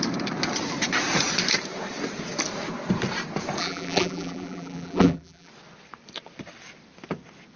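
Shuffling and handling noises as someone climbs into a car's back seat, then a 2012 Chevy Malibu's door shutting with one sharp thud about five seconds in, after which the outside noise is cut off to near quiet.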